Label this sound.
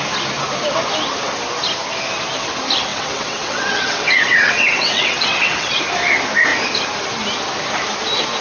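bird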